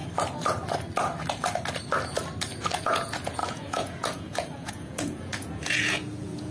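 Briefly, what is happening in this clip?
Wooden pestle pounding wet cucumber chutney in a stone mortar.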